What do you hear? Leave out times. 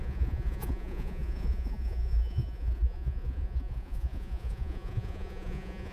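Steady low road and engine rumble from inside a moving car.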